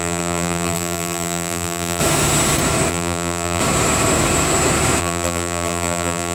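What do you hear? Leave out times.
Blown film extrusion line running: a steady machine din with a constant high-pitched whine.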